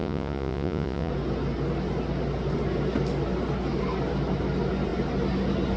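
A motor vehicle's engine running steadily, with a low rumble.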